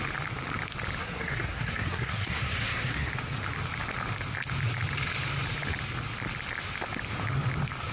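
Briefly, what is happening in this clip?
Skis running and scraping over packed snow on a downhill run.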